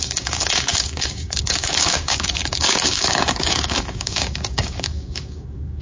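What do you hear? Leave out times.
A Panini Chronicles WWE trading-card pack being torn open by hand.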